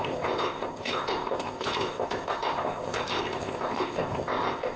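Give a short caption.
Antique platen job press with a round ink disc and large flywheel running, its rollers, gears and platen linkage making a continuous fast clatter of clicks.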